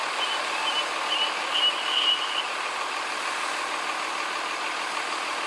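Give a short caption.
Fire engine's diesel engine running steadily at the pump panel while pumping water to the hose lines.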